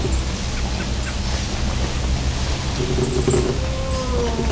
Parry Sound, Unorganized, Centre Part, ON, Canada - Moose Cow&Bull MatingSeason Oct72015 0916
Cow and Bull moose calling and moving through woods during mating season in October, 2016. Recorded at Warbler's Roost in South River, Ontario, Canada.
7 October 2015, ~09:00